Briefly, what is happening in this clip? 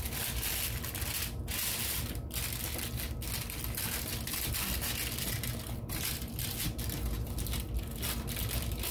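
Hands squishing and kneading raw ground-beef meatloaf mixture in a baking pan lined with aluminium foil, the foil crinkling under it, irregular and on and off.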